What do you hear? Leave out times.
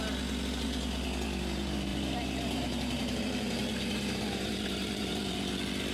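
Gas chainsaw running steadily as it cuts through a palm tree's trunk during felling.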